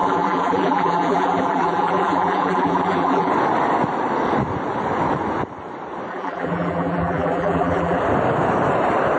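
Muddy floodwater rushing across a flooded dirt road, a steady loud rush of water that drops suddenly about five seconds in and then builds back up.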